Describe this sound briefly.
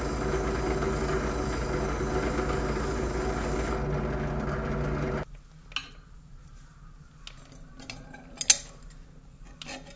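Drill press running an abrasive wheel, with a rusty steel blade blank pressed against it to scour off the rust: a steady motor hum under a hissing scrub.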